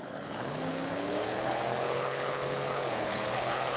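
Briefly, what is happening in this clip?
8-71 supercharged small-block Chevy V8 in a Ford Ranger drag truck running hard at high revs.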